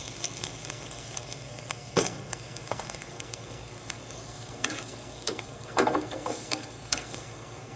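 Cream sizzling in a hot stainless sauté pan of fettuccine and rendered bacon fat, a steady hiss that eases slightly. Metal tongs toss the pasta, clicking and scraping against the pan several times, sharpest about two seconds in and just before the end.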